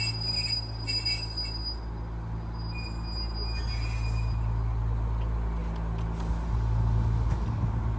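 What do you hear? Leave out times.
HPC 402 diesel railmotor running alongside the platform, a steady low engine hum.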